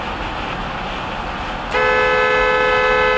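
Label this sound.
car horn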